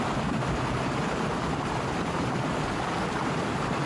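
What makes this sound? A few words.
rushing noise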